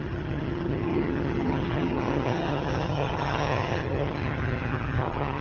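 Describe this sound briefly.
Street traffic on a busy multi-lane road: car engines passing, several of them accelerating with rising pitch.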